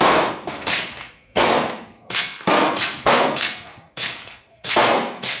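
Suppressed Walther Colt 1911-22 .22 LR pistol with a SilencerCo Sparrow suppressor firing Aguila Super Maximum high-velocity rounds: about ten sharp, cracking shots fired in quick succession at an uneven pace, each dying away fast. The rounds are supersonic, so the bullet's crack still comes through the suppressor.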